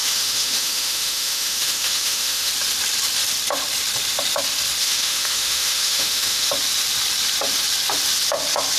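Chopped bacon sizzling in a skillet over medium heat, rendering its fat, while a wooden spatula stirs and turns the pieces. A steady hiss runs throughout, with a few sharp clicks from about three and a half seconds in.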